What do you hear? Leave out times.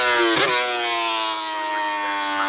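Racing motorcycle engine running hard.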